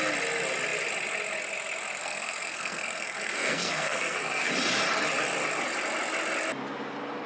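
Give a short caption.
BMW M5's twin-turbo V8 running and revving.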